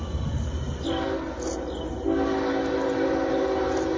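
Norfolk Southern diesel locomotive's multi-chime air horn sounding for a grade crossing as the train approaches. A short blast comes about a second in, then a long steady blast from about two seconds in, over the low rumble of the train.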